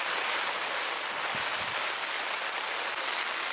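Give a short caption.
Heavy rain falling steadily in a downpour.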